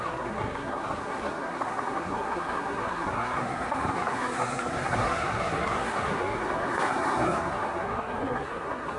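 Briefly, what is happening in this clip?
Wind rushing over a bicycle-mounted camera's microphone while riding in city traffic, mixed with tyre-on-road and car engine noise.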